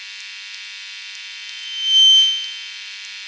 Atkočiškės, Lithuania, electromagnetic cars
electromagnetic listening device Priezor at the road. listening to the cars passing by. I have used eq on this recording slightly removing hum from near power line
3 May